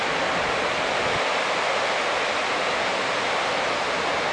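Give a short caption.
Marmore Falls (Cascata delle Marmore) in full flow: a steady rush of falling water, hissy and even, with little deep rumble.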